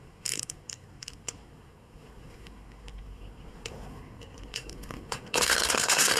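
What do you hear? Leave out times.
Wind-up chattering-teeth toy.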